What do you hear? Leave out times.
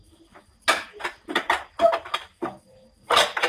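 Kitchenware clattering: dishes and utensils being handled and set down on a counter, in repeated bursts of knocks and clinks.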